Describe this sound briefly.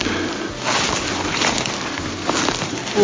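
Footsteps through moss and forest undergrowth.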